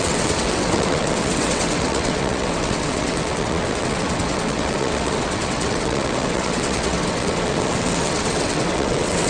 Frankfurt Airport (FRA), Frankfurt am Main, Deutschland - Escelator noises
Since the airport is quite empty during the Corona times, the sound of the escalators became more audible -